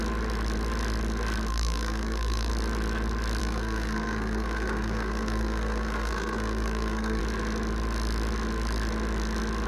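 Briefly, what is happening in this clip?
Kubota diesel tractor engine running steadily at an even speed while towing a chain harrow, picked up close by a camera mounted on the tractor.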